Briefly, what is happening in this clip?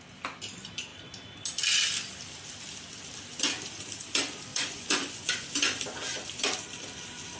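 Edible gum (gond) frying in hot ghee, sizzling and crackling with many sharp pops.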